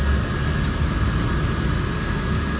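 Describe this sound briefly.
Car driving along a dirt road: a steady low rumble of engine and tyres, with scattered light clicks and rattles.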